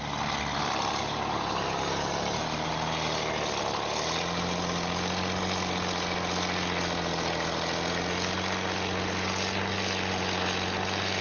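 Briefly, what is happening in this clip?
John Deere 7920's six-cylinder diesel with an open, unmuffled exhaust stack, working under load while pulling a laser land leveler through dirt.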